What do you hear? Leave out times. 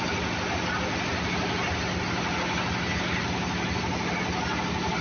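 Small stationary diesel engine running steadily under a test run, driving a palm loose-fruit thresher, with a constant hum.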